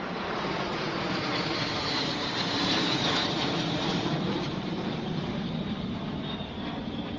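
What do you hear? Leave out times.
Jet engine noise.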